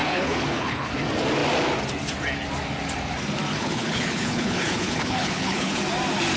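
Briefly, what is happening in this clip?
Loud race-car engine noise on a drag strip, mixed with people's voices.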